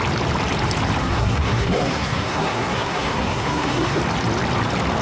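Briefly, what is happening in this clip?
Steady trickle and splash of water running over rocks into a small garden pond.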